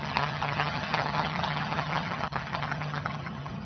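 A crowd clapping: a steady, dense patter of many hands over a low hum from the sound system.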